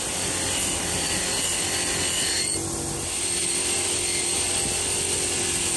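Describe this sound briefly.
A bench grinder running steadily, with the hiss and rasp of a rusty steel drill shoulder plate pressed against the spinning wheel to strip the rust.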